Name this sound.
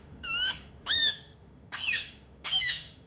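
parakeet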